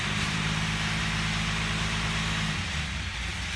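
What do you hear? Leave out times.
Passenger ferry's engine running with a steady, loud hum, heard from inside the cabin.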